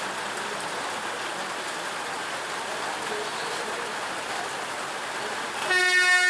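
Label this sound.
train horn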